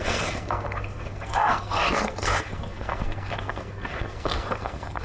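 Close-miked wet chewing, sucking and smacking of two people eating chicken feet and rice by hand, in irregular bursts with small clicks, over a steady low hum.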